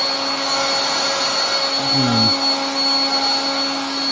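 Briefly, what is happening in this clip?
Vintage 1960s Dateline DLMD hairdryer with a blower fan, running steadily on its single speed: a motor hum and a thin high whine over rushing air, the air swelling a few times as it is moved about.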